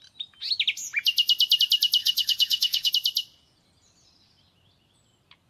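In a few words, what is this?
songbird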